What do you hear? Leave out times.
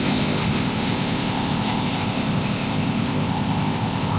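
Historic steam train running past: the steam tank locomotive and its coaches rumbling and clattering along the rails in a loud, steady noise.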